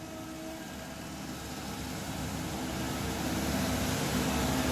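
Tandem steel-drum asphalt roller's diesel engine running steadily as the roller comes closer, growing gradually louder.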